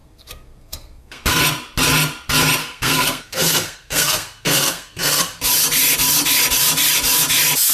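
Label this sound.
file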